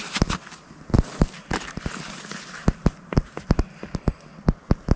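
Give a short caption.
Batoning firewood: a wooden baton knocking on the spine of a knife set into a log round on a chopping block. Light taps come first.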